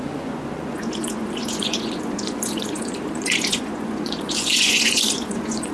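Water poured onto a bucket of dry clay scraps, splashing and trickling in uneven spurts, loudest about four and a half seconds in. The clay is being slaked for reclaiming.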